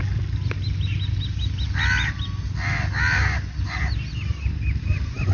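A crow cawing three times in quick succession, starting about one and a half seconds in. Around the caws, a run of rapid high chirps from a small bird, over a steady low rumble.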